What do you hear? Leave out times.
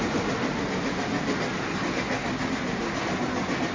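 Steam locomotive AC16 221A on the move, heard from inside its cab: a steady, loud mix of engine and running noise.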